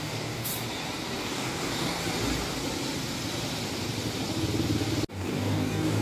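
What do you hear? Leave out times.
Road traffic on a rain-wet street: vehicle engines running as cars and buses pass, over a steady hiss.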